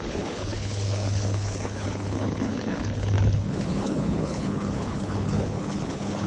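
A steady low hum over an even wash of noise, with the hum's pitch stepping up about halfway through.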